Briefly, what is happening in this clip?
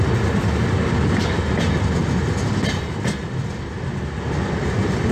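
Moving passenger train heard from an open coach doorway: a steady rumble of wheels on rail with clickety-clack over the rail joints, and a rush of air.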